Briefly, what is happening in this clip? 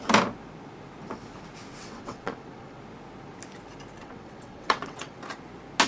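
Handling noises from cutting and taping: scissors snipping and clear adhesive tape being pulled off its roll and pressed down. They come as a handful of sharp clicks and short rasps at irregular intervals, over a steady faint hiss.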